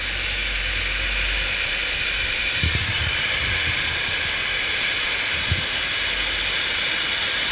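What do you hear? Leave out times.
Snowmaking guns hissing steadily as they spray snow, growing slowly louder, with a few soft low thumps along the way.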